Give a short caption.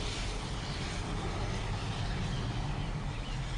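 Boeing 737-800 jet airliner rolling out on a wet runway after landing: a steady jet-engine rush over a low rumble.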